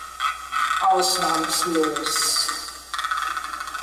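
A woman's voice vocalizing in drawn-out sounds with gliding pitch, without clear words, for about two seconds starting about a second in. Hissing, crackly noise comes before and after it.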